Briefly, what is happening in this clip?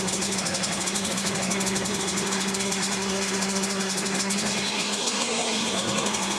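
2005 Yamaha Banshee's twin-cylinder two-stroke engine revving on its freshly rebuilt carbs, which the owner thinks are running real lean. A few throttle blips die away.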